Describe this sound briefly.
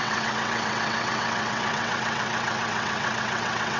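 Alfa Romeo 147 1.9 JTDm 8-valve turbodiesel running through a downpipe and an open exhaust with no silencer, the particulate filter and catalytic converter kept. It idles steadily.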